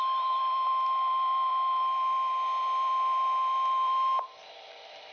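NOAA Weather Radio 1050 Hz warning alarm tone, one loud steady high tone coming through a Midland weather radio's speaker, which signals that a warning (here a flood warning) is about to be broadcast. It cuts off suddenly about four seconds in, leaving a low broadcast hiss.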